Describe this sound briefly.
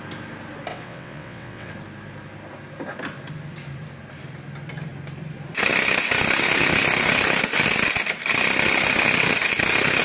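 Pneumatic impact wrench hammering on a fastener under the car, in three loud runs.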